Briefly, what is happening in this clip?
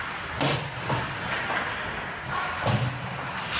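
Ice hockey play in a rink: several sharp knocks and clacks of puck, sticks and boards over a steady hiss.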